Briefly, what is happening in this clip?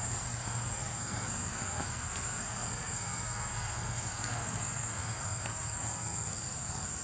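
A steady, high-pitched chorus of insects, such as crickets, at dusk. It is held on two pitches without a break.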